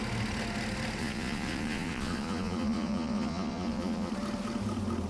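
A 6.2-litre LS3 V8 idling, heard through a screwdriver held against its fuel injectors as a mechanic's stethoscope. A working injector gives a clicking noise; the number 5 injector lacks it: it is not working, the cause of the engine's misfire.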